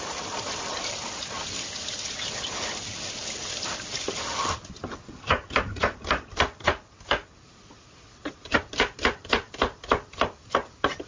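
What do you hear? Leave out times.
Kitchen tap running into a stainless steel sink.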